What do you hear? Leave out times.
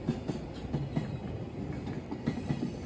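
Electric-hauled JR Freight container train rolling past, with a steady rumble of wagon wheels and rapid clicks over rail joints.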